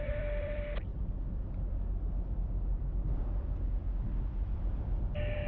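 Steady low rumble on the ship's bow. Twice a handheld radio sounds a steady tone over hiss, for about a second at the start and again near the end, each time cut off with a click.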